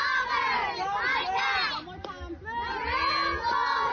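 A squad of young girl cheerleaders chanting a cheer in unison, in short rhythmic shouted phrases with brief breaks between them.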